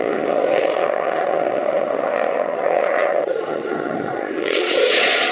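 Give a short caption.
Fighter jet's engines heard as it flies its display: a steady jet noise.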